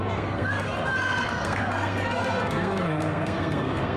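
Crowd chatter and overlapping voices echoing in a large indoor track fieldhouse over a steady low hum, with one voice standing out about three seconds in.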